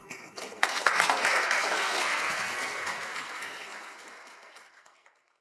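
Audience applauding. It starts about a second in and dies away near the end.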